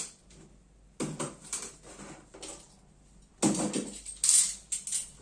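Cardboard box being opened by hand: seals torn and the lid scraped and rustled in several short bursts, the loudest about four seconds in.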